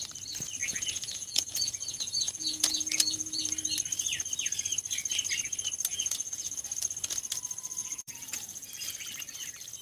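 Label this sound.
birds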